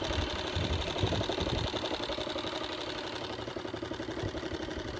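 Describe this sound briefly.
A small motor running steadily with an even hum, and wind buffeting the microphone at times.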